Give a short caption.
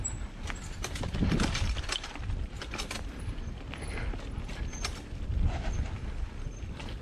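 Mountain bike riding down a rough trail: the chain and frame rattle and clatter over bumps, with a few short high squeaks, and wind rumbles on the microphone.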